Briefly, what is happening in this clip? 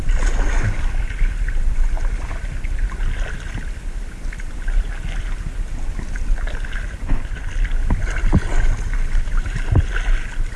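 Kayak paddle strokes in calm water: splashing and dripping that swells and fades with each stroke, with scattered sharp knocks and a steady low rumble underneath.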